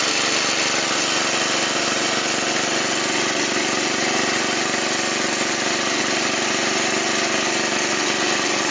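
Small petrol engine of a portable water pump running steadily, over the steady hiss of rain.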